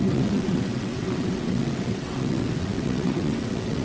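Low-level steady hiss with a low hum of room noise; no distinct sound events.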